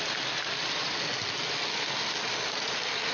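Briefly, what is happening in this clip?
HO-scale model train running along its metal track.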